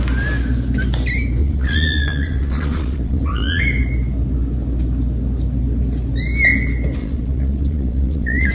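Young kittens meowing loudly: about six high-pitched calls, each rising and then holding, spaced a second or two apart, the loudest about six and a half seconds in.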